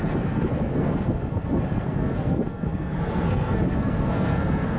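Wind gusting on the microphone over the low, steady rumble of the cruise ship MS Artania passing close by.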